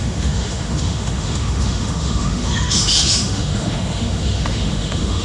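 Short, high, falling chirps from animals repeat throughout over a steady low rumble. A brief louder, hissy high sound comes about two and a half seconds in.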